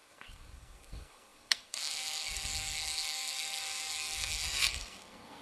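Small electric precision screwdriver running steadily for about three seconds and then stopping sharply, driving in the screw that holds a laptop DC jack. A click comes just before the motor starts, and there are a few dull knocks of handling against the laptop.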